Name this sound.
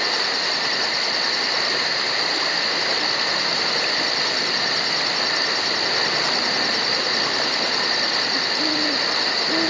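frogs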